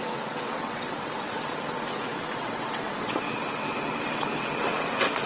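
Steady high-pitched drone of an insect chorus, with a few faint clicks about halfway through and near the end.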